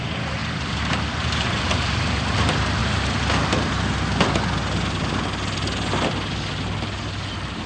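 Bücker Jungmann biplane's LOM M332 four-cylinder inline engine running throttled back in a steady low drone as the plane rolls out on grass after landing. A scattering of sharp clicks and rattles comes through in the middle, and the drone fades slightly near the end.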